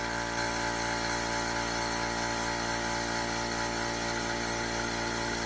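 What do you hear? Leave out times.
Senco PC1010 1-gallon, half-horsepower oil-free air compressor running steadily: an even, unchanging motor-and-pump hum with a higher whine, at about 83 dB.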